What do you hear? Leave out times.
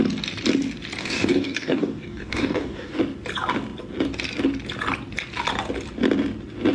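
Hard clear ice cubes being bitten and chewed.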